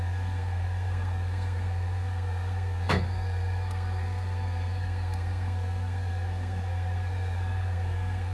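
Steady low electrical hum, with a single brief click about three seconds in.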